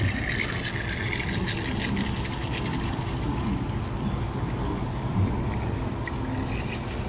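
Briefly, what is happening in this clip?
Engine oil pouring in a steady stream from the Cummins diesel's oil pan drain hole into a drain pan.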